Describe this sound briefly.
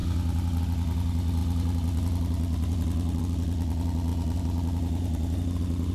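Gaerte 166-cubic-inch four-cylinder mechanical methanol-injected midget racing engine idling steadily.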